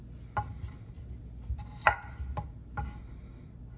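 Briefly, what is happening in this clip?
Chef's knife cutting peeled potatoes into chunks on a wooden cutting board.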